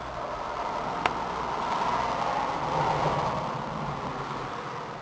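A vehicle passing by: its noise swells to a peak about two and a half seconds in and then fades away. A single sharp click comes about a second in.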